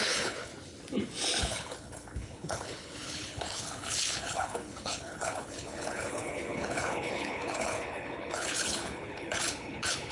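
Utensil scraping and stirring against a stainless steel mixing bowl, with scattered light clicks and knocks that come more often in the last couple of seconds.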